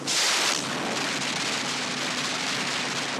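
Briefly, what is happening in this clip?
A vehicle engine running under heavy wind noise on the microphone.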